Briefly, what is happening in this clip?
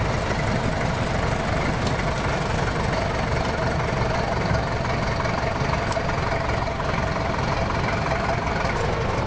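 Soviet T-100 crawler bulldozer's 10.8-litre diesel engine running steadily as the dozer drives down off a trailer ramp onto the ground.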